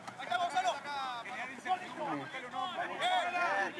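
Rugby players shouting and calling to one another during play, several men's voices overlapping.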